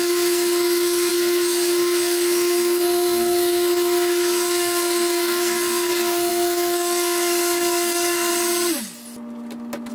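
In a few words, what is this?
polisher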